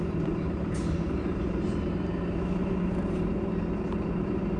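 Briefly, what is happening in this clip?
Heuliez GX 327 city bus idling at a standstill, its engine running steadily with a low, even hum.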